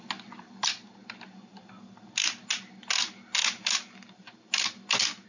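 Plastic ratchet of a toy car elevator clicking as its gear wheel is turned by hand: about nine sharp clicks at uneven intervals, most of them in the second half.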